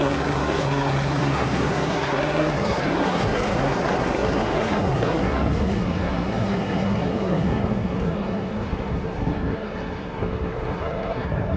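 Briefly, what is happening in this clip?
Agusta A109 twin-turbine helicopter lifting off and climbing away: a loud, steady rotor beat with a high turbine whine.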